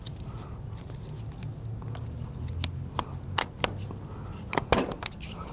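Sharp, scattered clicks and rattles from a Bosch Bulldog Xtreme SDS rotary hammer being handled as a bit shank is locked into its SDS chuck, with a group of clicks in the middle and another near the end. A low steady hum runs underneath.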